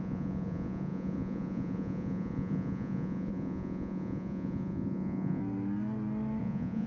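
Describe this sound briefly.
Ski-Doo Summit 850 two-stroke snowmobile engine running hard under throttle at nearly steady high revs.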